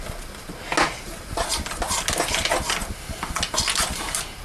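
Metal spoon stirring melted chocolate in an aluminium foil tray, scraping and clicking against the foil, with one sharper tap about a second in.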